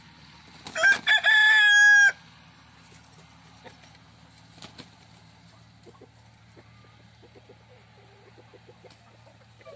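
A rooster crows once, loud and clear, about half a second in, lasting about a second and a half. Soft, short clucks from the flock follow.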